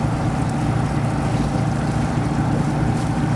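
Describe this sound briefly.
Gold dredge's engine-driven water pump running steadily. Water from a garden hose splashes into a plastic tub as concentrates are washed down.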